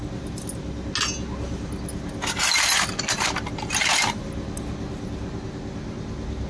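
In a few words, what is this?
steel cups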